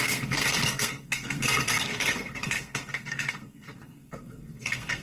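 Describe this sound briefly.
Small soft gel balls pouring from a plastic jug into an empty plastic blender jar: a dense, rapid clatter of beads hitting and rolling against the plastic.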